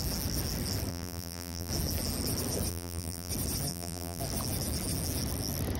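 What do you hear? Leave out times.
Spinning reel cranked steadily, its fast fine ticking whirr as line is wound in on a hooked trout.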